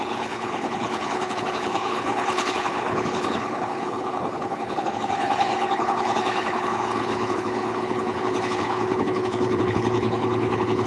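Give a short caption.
Rice combine harvester running steadily as it works the paddy, a continuous engine hum with a steady pitch.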